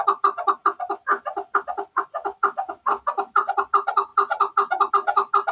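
Chukar partridge calling: a fast, unbroken run of short 'chuk' notes, about six to seven a second, spacing out a little midway.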